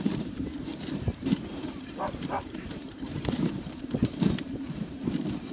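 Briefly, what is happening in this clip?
A husky-drawn dog sled running over snow: a continuous scraping rush from the runners, with many small knocks and rattles from the sled and the team.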